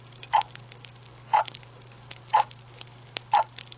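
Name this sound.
clock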